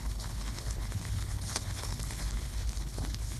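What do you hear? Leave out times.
Concentrated sulphuric acid fizzing and sizzling as it chars and dehydrates the bread and breading of a McChicken sandwich. There is a steady soft hiss with a few faint crackles scattered through it.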